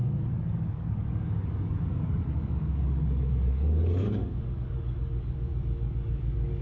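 Big-displacement V8 car engine idling with a deep, steady rumble, given a quick throttle blip about four seconds in before settling back to idle.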